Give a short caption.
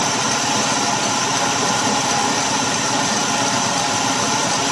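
Electric stand mixer running steadily, its wire whisk beating egg whites in a stainless steel bowl; a continuous motor whine with whisking noise as the whites thicken into a fine, dense foam for Italian meringue.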